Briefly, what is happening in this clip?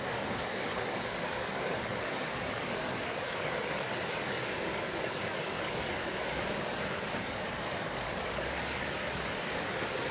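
River water rushing, a steady, even rush with no breaks.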